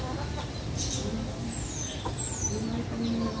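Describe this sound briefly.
Chickens clucking, including low drawn-out calls, with high, falling bird chirps and a few short clicks over them.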